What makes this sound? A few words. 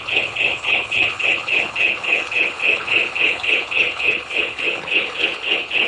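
toy train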